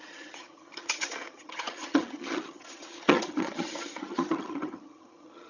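Hard plastic clicking, rattling and knocking as a Proscenic 820S robot vacuum's dustbin is handled and its lid and catch are worked open by hand: a quick cluster of sharp clicks over about four seconds, the loudest knock about three seconds in. The bin is tricky to open.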